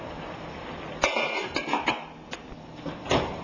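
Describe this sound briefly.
Oven door opened and the oven rack pulled out on a home gas range: a string of sharp metal clanks and clicks.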